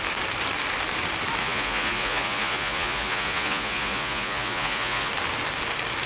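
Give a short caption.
Rain falling on a city street, with the hiss of traffic on wet pavement.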